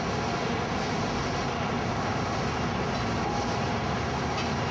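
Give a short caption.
Chinese C2 class 0-8-0 narrow-gauge steam locomotive getting under way.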